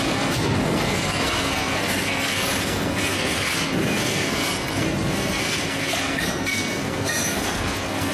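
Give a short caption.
Square ceiling diffuser assembly line running: a steady machine hum under a constant clatter of the chain conveyor and metal parts, with frequent short clanks and occasional high squeaks.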